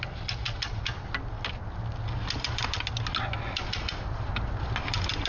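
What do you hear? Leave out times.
Hand-lever winch being pumped, its ratchet and pawl clicking in quick metallic runs with each stroke of the lever as it winches a rope tighter under several hundred pounds of load.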